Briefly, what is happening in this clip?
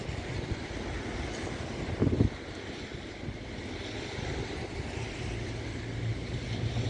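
Heavy rain falling in a squall line, a steady hiss, with wind buffeting the microphone in low thumps.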